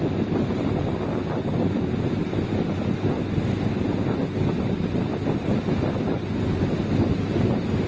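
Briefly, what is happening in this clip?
A boat's engine running steadily, with water rushing and splashing along the hull and wind buffeting the microphone.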